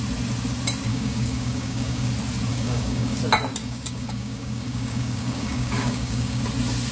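Marinated paneer cubes with onions and tomatoes sizzling in a non-stick frying pan, with a metal spatula clinking on the pan now and then. There is one sharp knock a little over halfway through.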